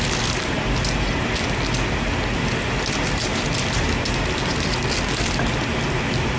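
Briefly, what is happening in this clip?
A shih tzu chewing and tugging at a hanging plastic frog toy on a coiled spring.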